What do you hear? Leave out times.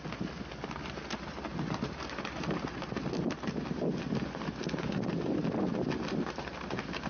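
Wind buffeting the microphone in irregular gusts.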